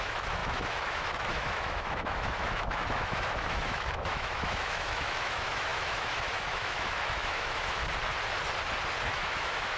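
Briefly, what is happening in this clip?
Wind buffeting the microphone over steady road and tyre noise from a car driving at speed, with a rough, uneven low rumble.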